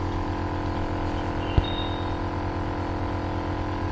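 Omron NE-C302 compressor nebulizer running: a steady mechanical hum from its air compressor, with one light click a little under two seconds in.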